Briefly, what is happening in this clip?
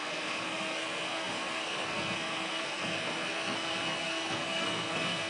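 Electric hand mixer running steadily, its beaters whisking a mixture of oil and sugar in a plastic bowl.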